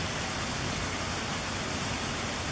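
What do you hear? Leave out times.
Heavy rain falling steadily, a dense, even hiss.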